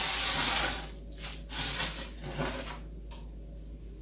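A metal baking sheet loaded with biscotti slid across a wooden butcher-block counter: a scraping rush for about the first second, followed by a few short light scrapes and knocks as the pan is moved to the oven.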